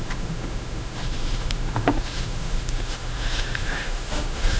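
Scattered light clicks and small handling noises from hands working on a turntable's tonearm mechanism, over a steady low hum.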